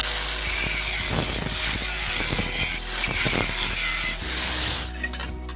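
Handheld angle grinder with a cutting disc slicing through a steel plate: the motor comes up to speed at once and keeps up a loud, harsh cutting noise with a high whine that wavers in pitch as the disc bites. It stops about four and a half seconds in, followed by a few light clicks.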